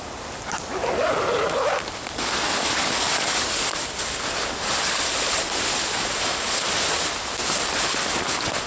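Nylon gear rustling and scraping as a backpack is unpacked and a sleeping bag is pulled out, with a zipper and a few sharp clicks.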